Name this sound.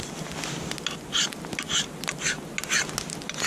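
sharpening stone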